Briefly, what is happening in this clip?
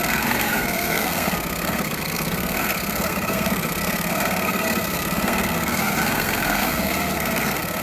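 Quilting machine stitching steadily, its motor hum wavering in pitch as the stitching speed changes.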